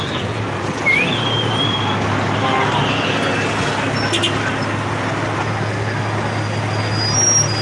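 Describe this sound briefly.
City street traffic noise under a steady low hum, with voices in the background.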